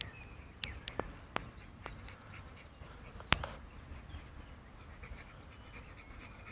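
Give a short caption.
A dog panting faintly.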